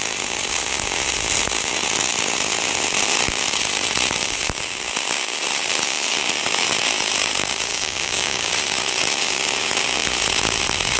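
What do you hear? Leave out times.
Dual-shield flux-cored welding arc from an HTP Pro Pulse 300 MIG welder laying a bead: a steady crackling sizzle with frequent sharp pops.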